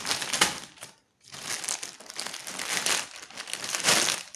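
Plastic courier mailer and the polybag inside it crinkling as they are handled and pulled apart, in irregular bursts with a short break a little over a second in.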